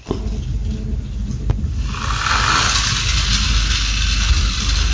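LEGO Technic flywheel car rolling on a wooden floor: its plastic gear train and flywheel spinning with a steady mechanical noise. The noise starts with a click a moment in and turns louder and hissier about two seconds in.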